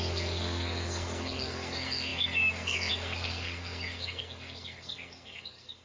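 Small birds chirping in quick short calls over a low steady hum, with everything fading out gradually.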